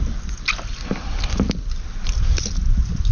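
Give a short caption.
Water sloshing and dripping against a kayak, with scattered sharp clicks and knocks, over a steady low rumble.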